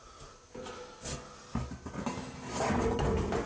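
A thin rusted sheet-metal backsplash panel being handled and set against the wall behind a kitchen sink: a few light knocks, then a louder metallic rattle and scrape about three seconds in as the sheet flexes and meets the wall and counter.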